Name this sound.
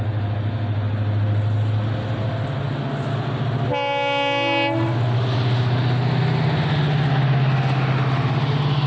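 train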